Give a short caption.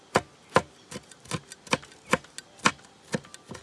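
Steel cleaver chopping green chillies on a plastic cutting board.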